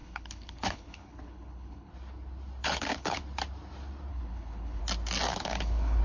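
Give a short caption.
Fabric of a pair of Lacoste shorts being torn apart by hand: a few short, sharp rips.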